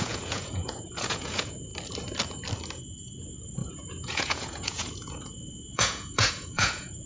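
Machete chopping at a wooden stake: three sharp chops in quick succession about five and a half seconds in, then a lighter one near the end, after some faint knocks and rustles of sticks being handled.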